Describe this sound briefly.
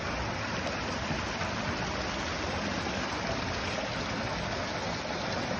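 Steady rushing of running water at a trout pond, with trout churning the surface.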